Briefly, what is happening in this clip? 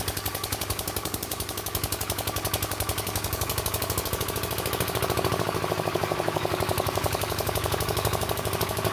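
Kirloskar 2.5 kVA generator's single-cylinder diesel engine running after a full repair, with a rapid, even beat of firing strokes.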